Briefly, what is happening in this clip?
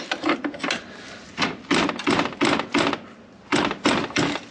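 Metal clicking in short irregular runs, like a ratchet wrench working the 24 mm rear axle nut of a Suzuki DR350S loose.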